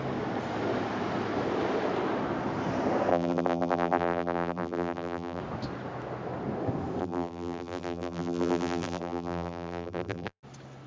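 Warm engine oil draining from a snow blower engine's drain into a plastic bucket: a steady pouring splash that swells about three and a half seconds in, eases off, then cuts off suddenly near the end.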